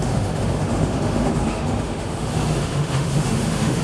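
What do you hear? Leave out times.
Muscle-car V8 engines running loud and rumbling.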